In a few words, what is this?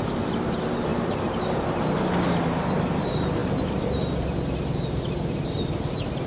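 bird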